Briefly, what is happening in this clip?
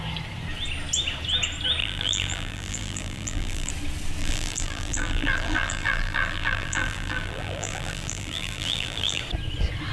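Turkey yelping.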